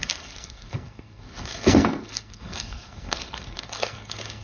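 A metal baking sheet being flipped over and set down onto sugared parchment paper on a towel: one loud thud about two seconds in, with light paper rustling and small knocks around it.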